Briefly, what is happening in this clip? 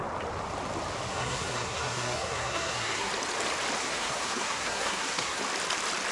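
Shallow creek riffle rushing steadily over rocks.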